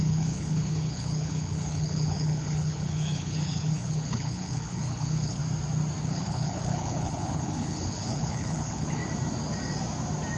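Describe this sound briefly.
Outdoor ambience: insects droning steadily.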